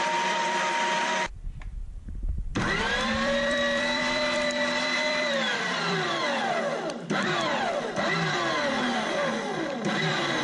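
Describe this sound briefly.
Electric meat grinder motor running with a steady high whine.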